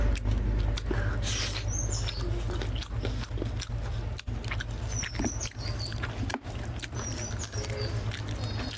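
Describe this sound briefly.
Fingers tearing apart a whole fried tilapia, its crisp skin and flesh giving many short crackling clicks, with eating sounds as pieces go to the mouth.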